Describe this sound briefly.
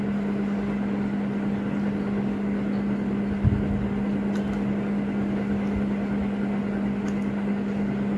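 A steady low hum over a faint hiss, like a small fan or motor running.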